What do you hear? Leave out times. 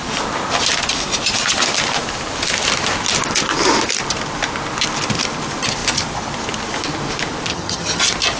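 A litter of young puppies scrabbling and shuffling about in a whelping box: scattered light scratches and clicks from paws and claws on the bedding and box.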